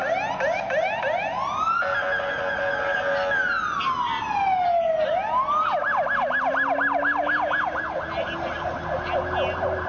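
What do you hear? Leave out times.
Fire apparatus sirens responding to a call.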